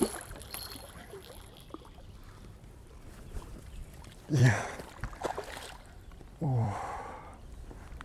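A hooked silver carp splashing at the water's surface as it is played close to the bank, loudest right at the start. Twice a man's short exclamation falls in pitch, near the middle and again about seven seconds in.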